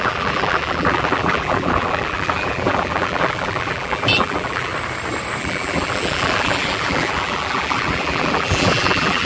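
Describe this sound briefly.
Riding on a motorcycle: small motorbike engines running steadily amid continuous road and wind noise.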